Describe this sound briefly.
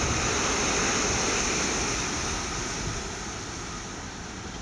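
Southern Class 377 Electrostar electric train running through the station at speed without stopping.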